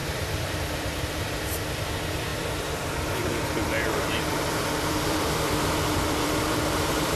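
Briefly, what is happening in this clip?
Lincoln 1116 conveyor pizza oven running hot: the steady hum and air rush of its blower fan and conveyor drive, with a steady tone over the hum.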